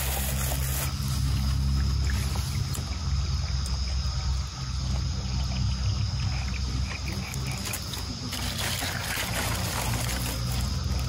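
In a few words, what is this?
sticks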